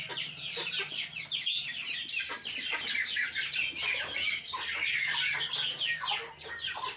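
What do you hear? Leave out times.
Flock of young Aseel chickens peeping and cheeping, a dense, continuous chorus of short high calls.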